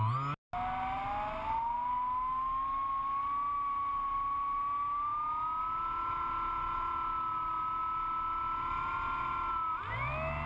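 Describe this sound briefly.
Electric motor and propeller of a Bixler RC plane whining, heard from on board.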